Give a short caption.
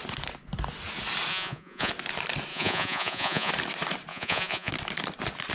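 A thin plastic protective bag crinkling as it is handled and unwrapped from around a small drone. A soft rustle comes first.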